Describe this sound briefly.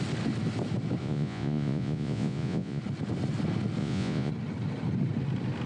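Small open skiff's outboard motor running steadily at speed over choppy water, with wind buffeting the microphone.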